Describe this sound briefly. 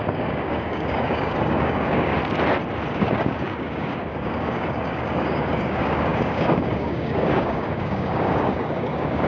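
Wind rushing over the microphone of a moving motorcycle, with the motorcycle's running noise underneath, steady through the ride.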